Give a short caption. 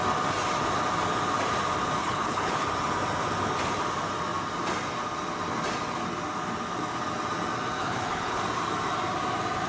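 Electric motor driving a combined rice mill and stoneless flour mill through V-belts, switched on and running with a steady whirr and a high whine, with a few light knocks.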